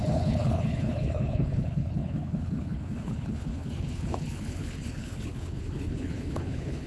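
Chevrolet Silverado pickup truck's engine idling steadily: a low, even rumble of rapid exhaust pulses, growing slightly fainter toward the end.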